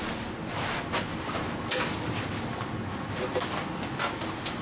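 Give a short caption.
Scattered handling noises of a person moving about and settling in front of the camera.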